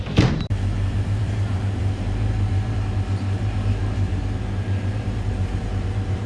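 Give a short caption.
Steady low electrical hum of a convenience store's freezers and refrigerated display cases.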